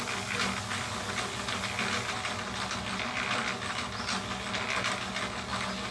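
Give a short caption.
Small electric cement mixer running: a steady motor hum with the drum's gears, while concrete mix tumbles and rattles inside the drum.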